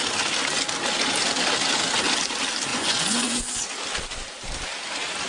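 Concrete pump running as wet concrete rattles and rushes out of the discharge hose into ICF wall forms, a loud, steady, noisy rush. A brief rising, then steady whine comes in about three seconds in.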